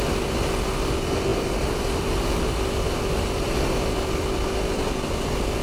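Heavy wind buffeting on the microphone of a moving motorcycle, over the Aprilia Tuono Factory's V4 engine holding a steady note through its Akrapovic exhaust.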